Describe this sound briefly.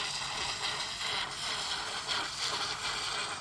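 Toy RC speedboat's two small electric motors whining and its propellers churning water.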